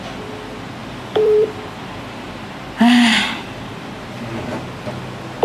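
Telephone call tone heard through a phone's speaker: a single steady tone, first as a short beep a bit over a second in, then held for about a second near the end. About three seconds in comes a brief loud sound like a person's voice.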